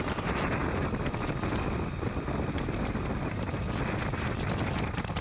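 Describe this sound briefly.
Boat running at speed over open water: a steady engine and water-rush drone with wind buffeting the microphone, and a thin steady high whine running through it.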